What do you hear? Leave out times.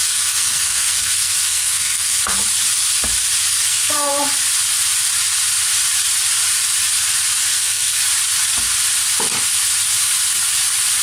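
Diced bacon and pork sizzling steadily in a hot frying pan, stirred with a wooden spoon that knocks lightly against the pan a few times.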